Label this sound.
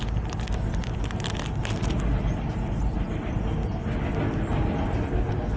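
plastic bag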